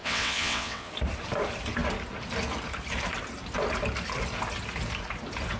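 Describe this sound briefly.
Scattered knife clicks and taps on a wooden cutting board.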